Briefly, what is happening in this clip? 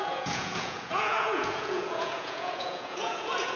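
Volleyball smacks echoing in a large sports hall.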